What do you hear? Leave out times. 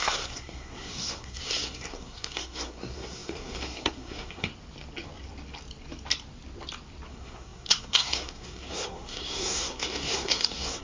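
Close-miked biting and chewing of KFC crispy fried chicken.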